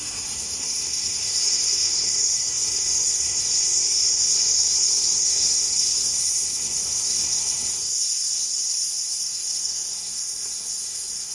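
TIG welding arc on stainless steel, a steady hiss that swells for a few seconds; the low part of the sound drops away about seven and a half seconds in while a fainter hiss goes on.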